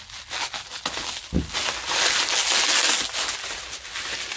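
Packaging crinkling and rustling as a mailed package is cut open with scissors and unwrapped, in irregular handling noises that are busiest in the second half. A single low thump about a second in.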